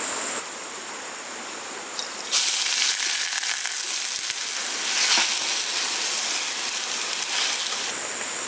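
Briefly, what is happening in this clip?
Rainforest ambience.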